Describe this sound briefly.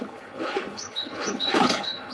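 Homemade wooden drill press worked up and down by its handle: the sliding wooden carriage and pivots squeak at each stroke, a quick falling squeak and a steady high one in turn, over a dry rubbing of wood on wood.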